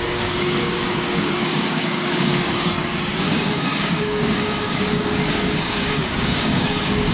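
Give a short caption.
EGO battery-powered backpack leaf blower running: a steady rush of air with a high fan whine.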